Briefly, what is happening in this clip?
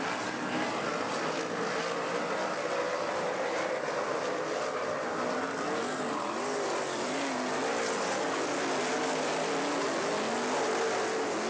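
A field of winged dirt-track sprint cars racing, several engines at once, loud and continuous. Their pitches rise and fall as the cars lift and get back on the throttle through the turns.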